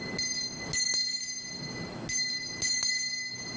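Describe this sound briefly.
Altar bell rung in several shakes at the elevation of the host, the sign that the bread has just been consecrated.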